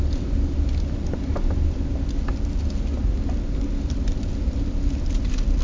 while windows are open, Maribor, Slovenia - owl love calls
night birds, light snowflakes on paper, low traffic and gas furnace sounds